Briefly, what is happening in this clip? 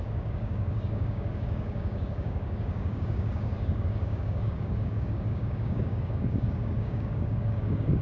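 Large container ship passing close, its engines giving a steady low drone with a hum.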